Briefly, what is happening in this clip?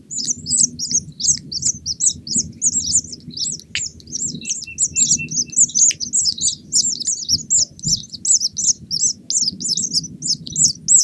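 House finch nestlings begging.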